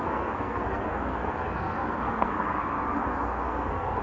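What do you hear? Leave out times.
De Havilland Canada Dash 7's four PT6A turboprop engines and propellers running as the aircraft rolls out just after touchdown.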